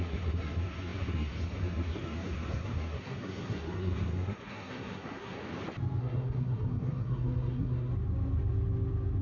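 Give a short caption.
Freight train of covered hopper cars rolling past, a dense steady rush of wheel-on-rail noise.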